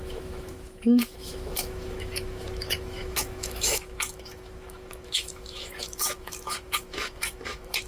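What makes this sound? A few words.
pouring drink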